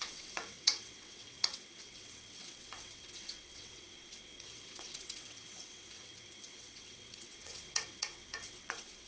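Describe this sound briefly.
Shrimp simmering and sizzling in boiling 7 Up with garlic and oil in a wok, while a wooden spoon stirs them and knocks against the pan in scattered sharp clicks.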